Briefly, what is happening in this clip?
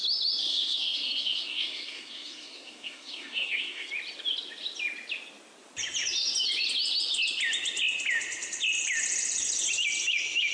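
Birds singing.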